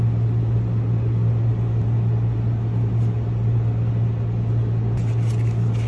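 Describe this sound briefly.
A steady low hum throughout.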